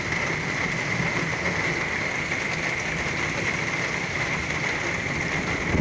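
Torrential rain pouring steadily, a dense even hiss of downpour.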